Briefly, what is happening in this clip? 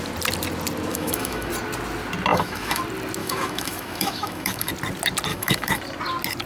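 Metal spoon stirring chopped clam meat into beaten egg in a ceramic bowl.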